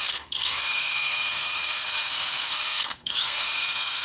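FLEX 24V FX1171T brushless drill/driver running free with no load in repeated trigger pulls. Each time the motor's whine spins up quickly to a steady high pitch and winds down when the trigger is let go, with short stops about half a second in and about three seconds in.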